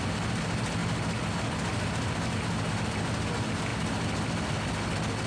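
Large antique tractor engine running steadily and loudly.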